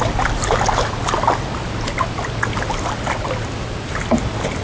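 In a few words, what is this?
water splashing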